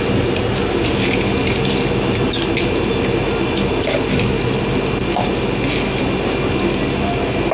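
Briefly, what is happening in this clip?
Raw chicken pieces sliding and dropping into a stainless-steel mixer-grinder jar, making soft wet plops and small ticks over a steady low hum.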